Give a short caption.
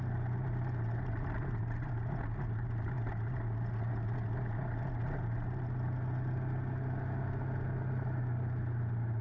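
Honda TRX300EX quad's single-cylinder four-stroke engine running hard under race throttle, heard close up from on board.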